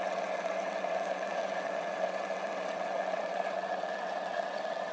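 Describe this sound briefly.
Homebuilt Bedini-style rotor machine running.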